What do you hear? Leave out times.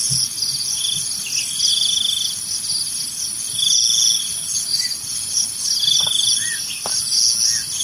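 Tropical forest insect chorus.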